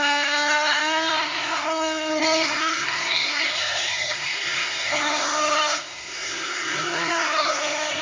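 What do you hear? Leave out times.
Handheld electric router running and cutting grooves into a hardwood board, a steady high whine whose pitch rises and falls as the bit is fed through the wood.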